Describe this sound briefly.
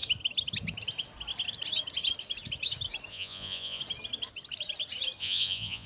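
European goldfinch singing: a fast, unbroken stream of high twittering chirps and trills.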